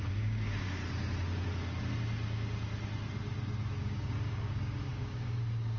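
Steady low hum from the engine bay at the truck's aftermarket cone-filter cold air intake, starting about a third of half a second in and holding even throughout. It is the noise the owner noticed when turning the truck off.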